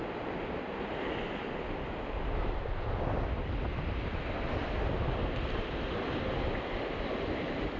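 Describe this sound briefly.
Sea surf washing onto the shore with wind buffeting the microphone.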